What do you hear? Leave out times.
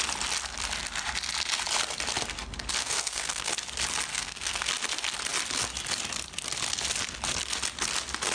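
Clear plastic wrapping crinkling continuously as it is handled and peeled off a ring binder.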